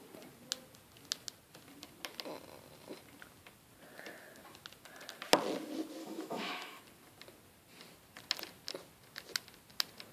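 Dwarf hamster nibbling a piece of red fruit: scattered tiny clicks and crunches of small bites, with a louder rustle about five and a half seconds in.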